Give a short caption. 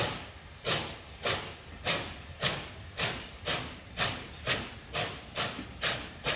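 USATC S160 2-8-0 steam locomotive pulling away with its train.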